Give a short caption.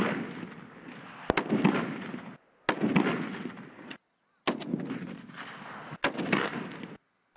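A series of heavy rifle shots from a large-calibre, bipod-mounted sniper rifle.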